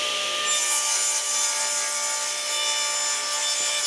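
Table saw ripping a half-inch plywood board: the motor and blade run with a steady whine, and about a second in the blade enters the wood and a loud hissing cutting noise joins it and holds.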